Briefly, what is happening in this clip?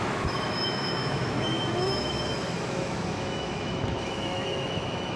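Santiago Metro NS-74 rubber-tyred train pulling into a station: a loud rushing run with a tone that falls in pitch as the train slows.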